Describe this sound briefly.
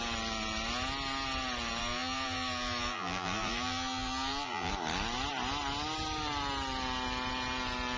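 Two-stroke Stihl chainsaw at full throttle, cutting into the base of a big rain tree (trembesi) trunk. The engine note sags under the load of the cut and picks up again several times.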